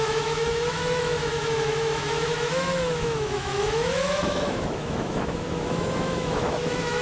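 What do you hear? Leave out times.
FPV mini quadcopter's electric motors and propellers whining, heard from its onboard camera, the pitch wavering up and down with the throttle over a rush of air.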